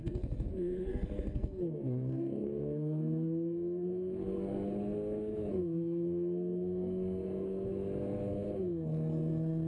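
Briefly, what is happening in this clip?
A modified turbocharged Volkswagen Golf four-cylinder, heard from inside the cabin, launching hard on a drag strip and accelerating flat out. The revs climb with a choppy, pulsing stretch off the line.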